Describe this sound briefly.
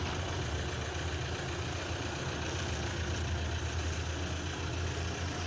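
N class diesel-electric locomotive's EMD two-stroke diesel engine running with a steady, throbbing low rumble.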